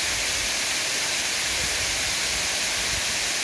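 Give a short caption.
Steady rushing of water from a river waterfall cascading over rock ledges into a pool, an even roar of noise.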